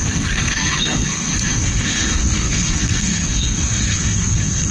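Outdoor ambience of insects droning in one steady high pitch, over a low rumble and a few faint clicks.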